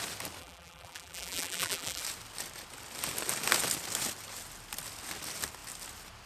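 Dry fallen leaves and twigs rustling and crackling close by as a hand brushes and pulls at the forest-floor litter, loudest a little past halfway.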